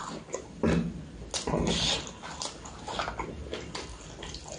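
Close-miked mouth sounds of eating with the hands: soft chewing and lip smacks, with one sharper smack or click about a second in.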